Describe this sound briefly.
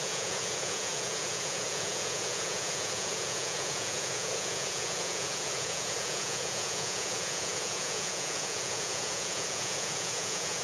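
Waterfall pouring over rock and churning into white water below: a loud, steady rush.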